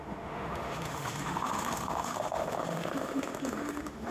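Hot coffee poured from a thermos flask into a mug: a splashing stream that builds, is loudest around the middle and tapers off near the end.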